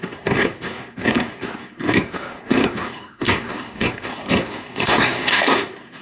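Scissors snipping through folded cotton cloth in a steady run of cuts, about one and a half a second, the loudest about four and a half seconds in.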